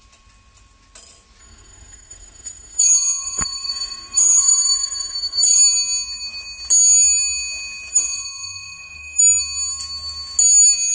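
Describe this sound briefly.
Warmink Dutch 8-day Sallander wall clock striking on its bell.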